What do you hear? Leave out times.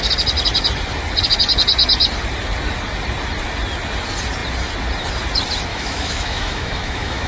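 Vinous-throated parrotbills calling.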